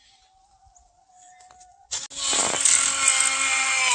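Omlet automatic chicken coop door's motor running against a door frozen shut with ice. A faint steady whine is followed, about two seconds in, by a loud, steady whirring hum.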